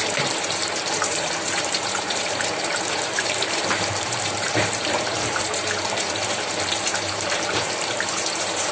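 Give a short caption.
Watery potato and makhana curry simmering in a steel kadhai on a gas stove: a steady bubbling with scattered small pops and clicks.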